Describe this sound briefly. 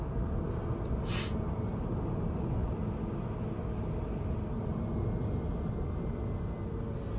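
Road and engine noise heard from inside a moving car.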